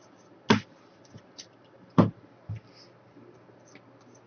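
Trading cards being handled and flicked through by hand: a few sharp clicks of card edges over quiet room tone, the two loudest about a second apart and then a second and a half apart.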